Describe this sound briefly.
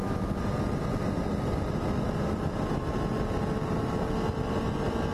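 Motorcycle engine running at speed on the road, with steady wind noise on the helmet- or bike-mounted camera's microphone. The engine note climbs slowly and drops back several times.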